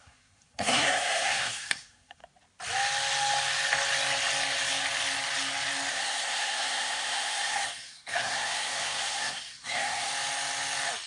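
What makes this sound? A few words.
stick blender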